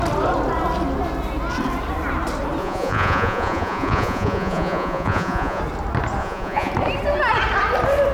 Bellevue Park, Bindermichl Tunnel, Linz - playground and basketball field
playground ambience late afternoon
(Sony PCM D50)
Oberösterreich, Österreich